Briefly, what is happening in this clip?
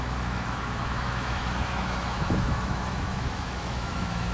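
Grimme Tectron self-propelled potato harvester running steadily as it lifts a row of potatoes.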